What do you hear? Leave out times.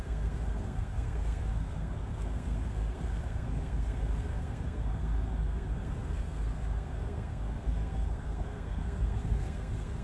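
Tugboat's diesel engine running steadily underway, a constant low drone with a haze of wind and water noise over it.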